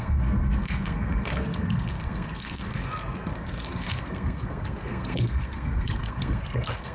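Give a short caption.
Fingers tearing saucy cooked chicken apart and off the bone.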